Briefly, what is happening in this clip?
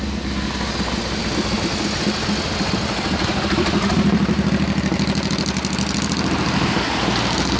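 Motorcycles riding through a hairpin bend one after another. First a deep, low engine note from a cruiser.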